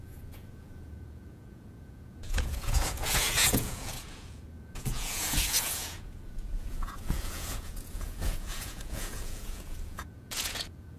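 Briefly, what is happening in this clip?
Paper and plastic wrapping rustling and crinkling in irregular bursts as turntable parts are unwrapped and lifted from their box.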